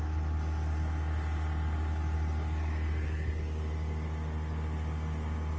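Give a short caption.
Small outboard motor running steadily at cruising speed, driving a jon boat across the lake. It is a constant low hum with water wash from the hull.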